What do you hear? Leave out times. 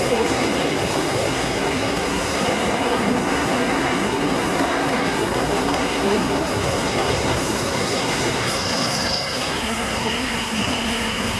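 Container freight train wagons rolling past at close range, wheels rumbling over the rails with scattered high-pitched squeals.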